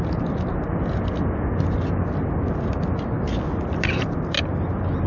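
Steady low roar of the sea swell, with a run of small clicks and scrapes from a knife filleting fish. Two sharper scrapes come about four seconds in.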